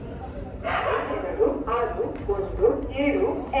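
Railway station public-address announcement over the platform loudspeakers, starting about a second in, announcing the arriving train.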